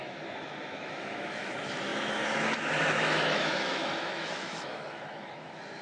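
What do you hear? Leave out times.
A vehicle driving past on the road.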